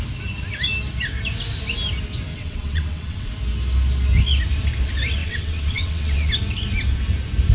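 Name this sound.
songbird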